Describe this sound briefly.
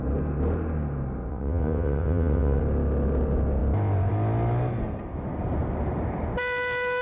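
Honda CBR125 motorcycle's single-cylinder engine running through traffic, its revs rising and falling.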